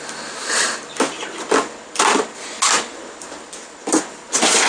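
A laptop AC adapter and its power cord being handled: a string of separate plastic clicks and knocks, the loudest about three seconds in, then a rustle near the end.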